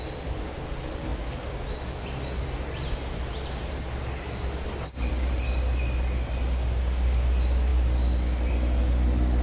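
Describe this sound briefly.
Outdoor woodland ambience.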